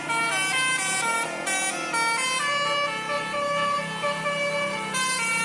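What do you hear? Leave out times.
Basuri telolet air horn on the QQ Trans Winspector tour bus playing a fast tune.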